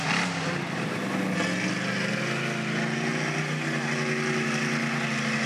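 Lifted Chevy pickup's 350 V8 running under load as it crawls through mud, its pitch rising gradually from about one and a half seconds in. A short burst of noise near the end.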